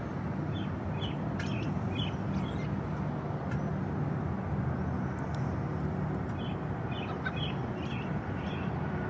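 Osprey calling in two quick runs of short, high chirps, one early and one in the second half, over a steady low background rumble.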